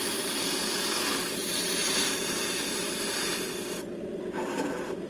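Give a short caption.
Wood lathe running steadily while a bowl gouge cuts the outside of a spinning bowl blank.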